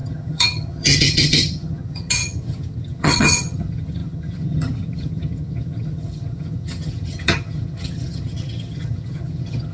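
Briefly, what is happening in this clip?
Spoon clinking and tapping against a bowl and a large aluminum stockpot as chopped herbs are knocked into the pot.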